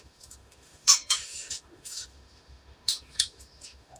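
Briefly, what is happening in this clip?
Close-up eating sounds: wet chewing and lip-smacking on chicken curry and rice, eaten by hand, with soft clicks of fingers picking at food on the plate. The sounds come at irregular moments.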